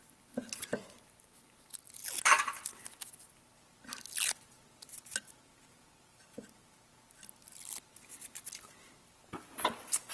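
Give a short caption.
Fingers handling a small DC gear motor and working at the double-sided tape strips on its base. Short, irregular scrapes and crackles are heard.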